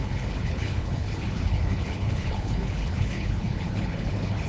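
Steady low rumble with an even hiss: dining-room background noise, no clear single event.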